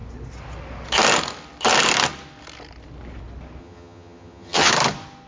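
Cordless impact wrench hammering in short bursts, four times in two pairs, on the 24 mm bolt head while the 21 mm nut is counter-held: breaking loose the bolt that joins the strut to the control arm.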